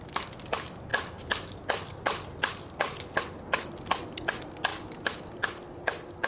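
A TOPS Brothers of Bushcraft fixed-blade knife with a 1095 high-carbon steel blade chopping into a small log: a steady run of sharp chops, a little under three a second.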